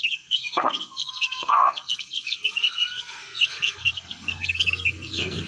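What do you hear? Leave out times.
Aseel chicks peeping almost without pause as they feed, many short high chirps that slide downward.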